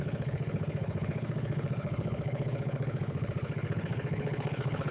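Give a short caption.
Small outrigger fishing boat's engine running steadily under way, a loud even drone with a quick firing beat.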